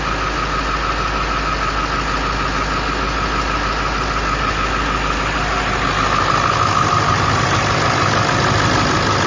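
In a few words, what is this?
truck engine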